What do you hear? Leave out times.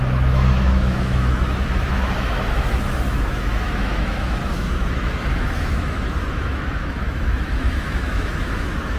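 Steady road traffic on a wide multi-lane avenue.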